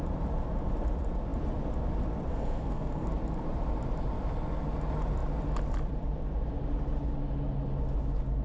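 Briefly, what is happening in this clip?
Car driving.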